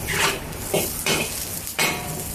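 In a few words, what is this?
wok stir-fry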